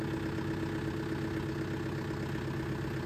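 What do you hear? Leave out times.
Compact tractor's engine started with the key.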